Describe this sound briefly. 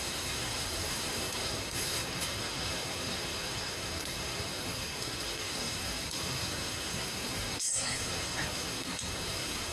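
Wood fire burning with a steady hiss and a few small crackles.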